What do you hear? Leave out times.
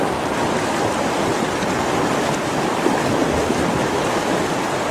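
Fast, swollen mountain river rushing in white water over rocks: a steady, loud, unbroken rush.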